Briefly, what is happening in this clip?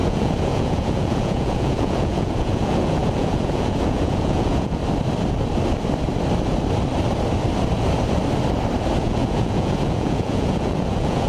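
Steady wind noise rushing over the camera microphone as a Honda VFR800X Crossrunner is ridden at road speed, with the bike's V4 engine running underneath.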